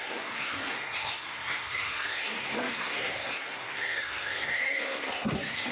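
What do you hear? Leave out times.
Several radio-controlled UTVs racing, their electric motors making overlapping high whines that rise and fall over and over as they speed up and slow down. Short tyre squeals and knocks come from the tyres on the smooth concrete floor.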